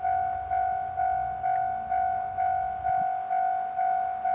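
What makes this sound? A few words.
level crossing bell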